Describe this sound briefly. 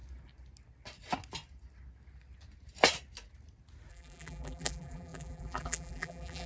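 A couple of light knocks.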